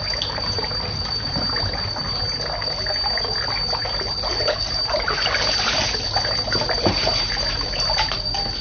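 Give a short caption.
Water trickling and splashing, with small clicks and knocks, over a steady high-pitched whine.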